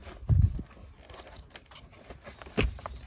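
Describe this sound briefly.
Plywood door of a truck-bed camper shell being swung shut and latched: a handful of knocks and clunks.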